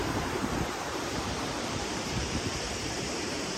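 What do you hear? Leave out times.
Mountain stream rushing over boulders and small cascades, a steady hiss of running water.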